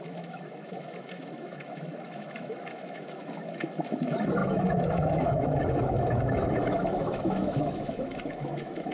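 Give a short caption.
Underwater sound picked up through a camera housing: a steady hiss with scattered crackling clicks.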